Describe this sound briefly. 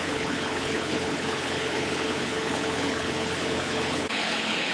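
Boat travel lift's engine running steadily.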